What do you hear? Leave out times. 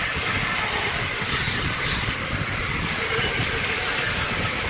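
Electric angle grinder fitted with a sanding drum, running with a steady high whine as it sands a wooden workpiece turning on a lathe, the abrasive hiss of sanding mixed in.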